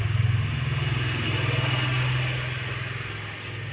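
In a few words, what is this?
motor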